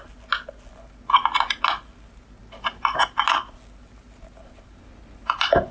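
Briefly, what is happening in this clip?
Sharp little clicks and scrapes of a metal hook tool prying at the clips that hold an LED circuit board to a metal reflector bowl, in several short clusters.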